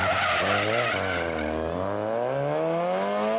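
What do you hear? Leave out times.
Rally cars at full speed on a tarmac stage, one after another. Their engines climb hard in pitch and drop back again and again with gear changes and braking, with tyre squeal through the corners.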